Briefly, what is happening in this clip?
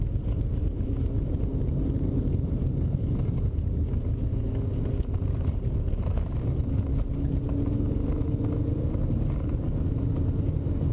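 In-cabin sound of a BMW E36 320i's 2.0-litre straight-six being driven hard on a track, its engine note rising and falling through the revs over a heavy low rumble.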